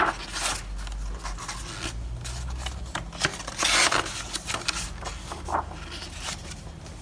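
Paper pages of a bound instruction booklet being turned and pressed flat by hand: a series of short papery swishes and rustles, the strongest about three and a half seconds in.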